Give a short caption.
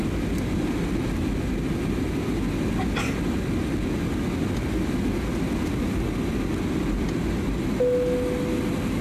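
Steady low roar of an Airbus A320neo in flight, engines and airflow heard from inside the passenger cabin.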